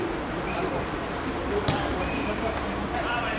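Players calling out on a football pitch, heard at a distance, with two sharp kicks of a football: one about one and a half seconds in and a louder one near the end.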